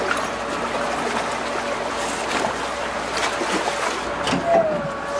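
Harbour water sloshing and splashing irregularly as a large tiger shark is dragged by rope through the shallows and up a ramp, with a heavier splash about five seconds in. A faint steady hum runs underneath.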